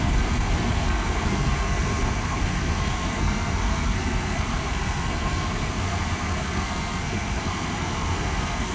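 2001 Mercedes-Benz SLK 320 running, a steady low rumble under an even rushing noise, easing off slightly toward the end.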